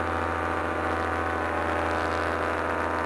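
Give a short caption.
Paramotor engine and propeller running steadily at flight power.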